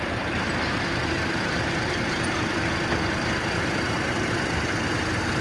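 Steady outdoor background noise, with a faint steady hum that comes in about a second in.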